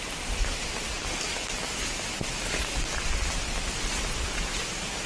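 Light monsoon rain falling steadily, with scattered drops ticking and one sharp tick about two and a half seconds in, over a low rumble.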